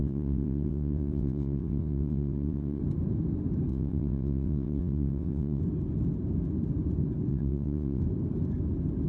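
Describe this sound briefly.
Cabin noise of a Boeing 737-700 at takeoff thrust just after liftoff: its CFM56-7B turbofan engines and the rushing air give a loud, steady low rumble heard from inside the cabin.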